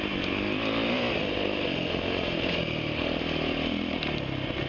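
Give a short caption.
Yamaha YZ450F four-stroke single-cylinder dirt bike engine running under way, heard close up from a chest-mounted camera, cutting in suddenly after a moment of silence.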